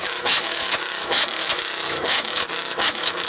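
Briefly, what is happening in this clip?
Ford Mustang GT's V8 held at high revs, its Borla exhaust popping and banging in rapid, irregular cracks, the pattern of a two-step rev limiter.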